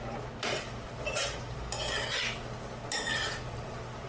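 Spatula scraping and stirring food in a non-stick frying pan: about five separate scrapes roughly a second apart, the first the sharpest, over a steady low hum.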